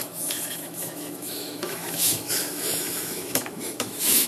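A bundle of red and black insulated hookup wires being pulled and fed under a wooden baseboard: irregular rustling with scattered light clicks and knocks.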